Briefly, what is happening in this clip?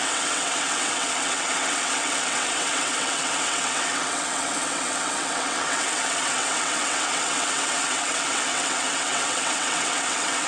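Hot air rework station blowing steadily, with a steady hum under the rush of air.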